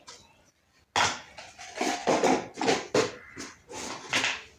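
Kitchen handling noises over a plastic mixing bowl, as a spoon and spice containers are used to add salt and ground spices. After about a second of quiet, there is a quick run of short knocks and scrapes.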